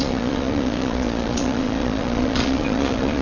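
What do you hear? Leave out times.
Crunching while chewing a fried chicken drumstick's crisp cornmeal-and-flour crust: a handful of short, scattered crunches over a steady low hum.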